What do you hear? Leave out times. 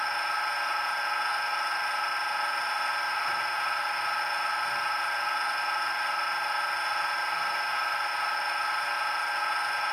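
Sound decoder in an Acme model of an FS E402 electric locomotive, playing sampled sounds of a real E402 through the model's small speaker.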